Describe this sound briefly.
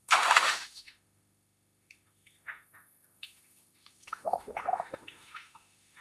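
Water splashing and sloshing in short separate bursts as a man wades through a shallow, weed-covered pond and reaches down into the water. A quick run of sharp clicks opens it.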